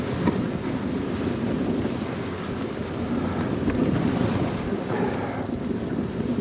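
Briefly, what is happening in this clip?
Dog sled runners gliding over packed snow behind a husky team, a steady rushing hiss, with wind buffeting the microphone.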